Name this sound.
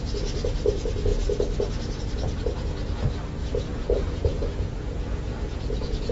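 polishing cloth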